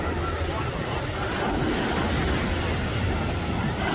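Small waves breaking and washing up the sand, with wind buffeting the microphone as a steady low rumble. Faint voices of beachgoers sit in the background.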